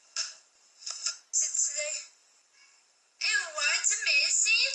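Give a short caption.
A voice speaking in two short stretches, thin and without bass as if played through a small device speaker, with a few faint clicks in between.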